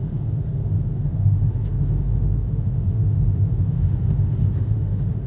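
Steady low rumble inside the cabin of a Hyundai Grand i10 Nios as it drives along a town street, engine and road noise together.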